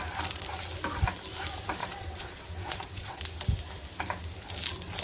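Chopped nuts and dried dates sizzling softly in ghee in a nonstick frying pan, stirred with a metal spatula that gives scattered scraping clicks and a couple of soft knocks. They are being lightly fried, just enough to crisp them, not browned.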